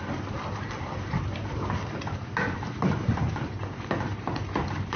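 Wooden spatula stirring a thick, sticky mango puree and milk powder mixture in a nonstick pan over a gas flame, with irregular soft knocks and scrapes against the pan as the mixture cooks down.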